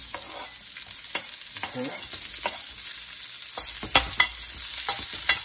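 Chopped red onion, garlic and ginger sizzling in hot oil in a steel wok, while a metal spatula stirs them, scraping and clicking against the pan. There are a few louder clanks a little after four seconds in and again near the end.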